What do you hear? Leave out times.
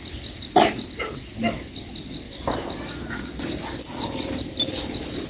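Metallic jingling like small bells or a tambourine being shaken, in two spells.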